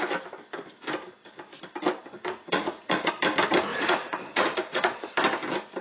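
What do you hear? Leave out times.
Rapid metallic scraping and clicking of hand tools working on a stainless steel sink deck at the faucet holes, in long runs with short breaks.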